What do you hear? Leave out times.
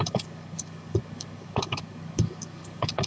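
Clear stamp on an acrylic block being inked on a stamp pad and pressed onto kraft cardstock, again and again: irregular light clicks and taps.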